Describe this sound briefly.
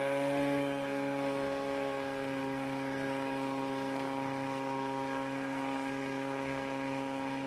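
Portable fire pump engine running flat out, a steady high-revving drone as it drives water through the attack hoses to the jets.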